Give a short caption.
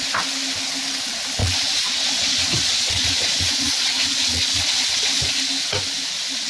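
Chicken strips, spring onions and diced carrots and green pepper sizzling in a non-stick frying pan, stirred with a wooden spatula that scrapes and clicks against the pan.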